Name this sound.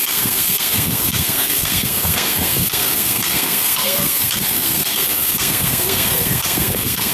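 steam locomotive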